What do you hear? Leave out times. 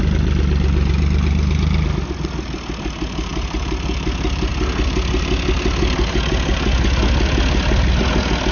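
John Deere 1020's three-cylinder diesel engine running steadily as the tractor drives.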